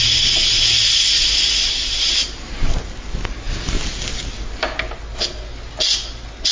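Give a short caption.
Instant Pot electric pressure cooker venting steam through its lid's pressure-release valve, opened by hand for a manual quick release of pressure. The hiss starts and stops, with a few knocks from the valve being handled.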